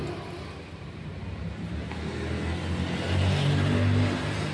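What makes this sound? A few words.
road vehicle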